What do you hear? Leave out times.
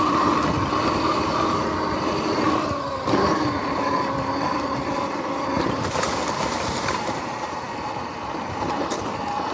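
Sur-Ron X electric dirt bike riding, its motor and drivetrain whining in pitch that rises and falls with speed.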